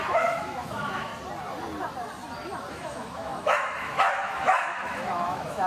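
Dog barking repeatedly over people's voices, with a quick run of sharp barks a little past halfway.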